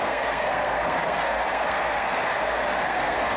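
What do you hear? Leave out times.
Class 86 electric locomotive and its passenger coaches approaching and passing at speed. The sound swells to a loud rushing with a rhythmic clatter of the wheels.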